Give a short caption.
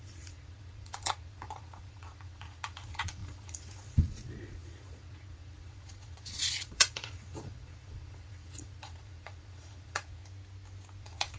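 A small screwdriver driving tiny screws into the plastic base of a Razer Naga 2014 gaming mouse: faint, scattered clicks and ticks of the driver tip and screws against the plastic.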